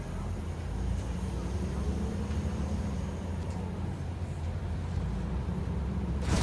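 City transit bus heard from a passenger seat while under way: a steady low engine and drivetrain drone that grows louder about half a second in, with a faint rising whine as it gathers speed. A short burst of hiss comes near the end.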